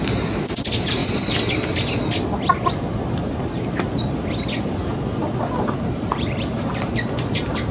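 Backyard chickens clucking and chirping, with a quick run of sharp, high-pitched chirps about half a second in and softer scattered calls after.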